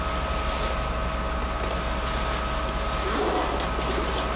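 Jacket fabric rustling as its front is fastened by hand, with small clicks, and a louder rustle about three and a half seconds in, over a steady electrical hum.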